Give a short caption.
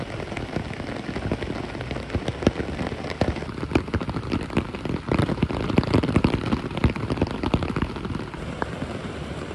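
Steady rain.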